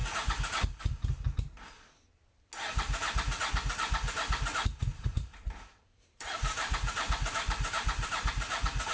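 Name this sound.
motorcycle starter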